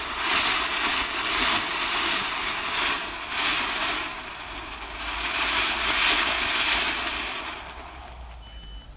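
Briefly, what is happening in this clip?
A small 16 mm Chinese ground firework fountain burning: a dense spray hiss full of popping and crackling from its bursting stars, with a few louder pops.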